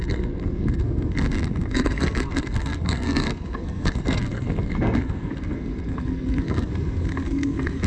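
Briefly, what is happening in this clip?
Steady low rumble of wind and road noise from riding along a city street.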